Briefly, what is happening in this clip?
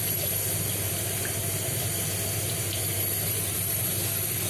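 Kitchen tap running in a strong, steady stream into a stainless steel sink, splashing over pork bones being rubbed clean by hand in a mesh strainer. The water pressure is high.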